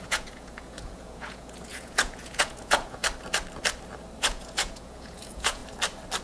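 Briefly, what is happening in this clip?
Chef's knife slicing green onions on a cutting board.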